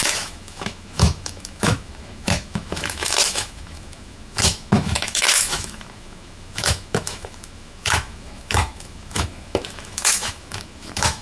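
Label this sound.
slime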